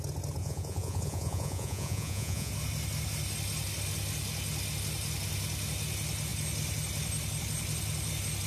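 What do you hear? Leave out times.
Rebuilt Chevrolet 350 small-block V8 in a 1990 GMC truck idling steadily, heard close at its open engine bay.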